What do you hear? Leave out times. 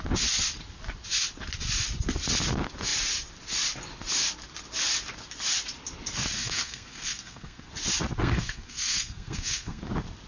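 Short straw hand broom sweeping a concrete step.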